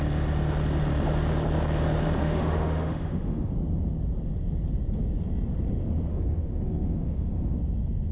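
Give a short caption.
Motorbike engine running steadily while riding along a dirt track.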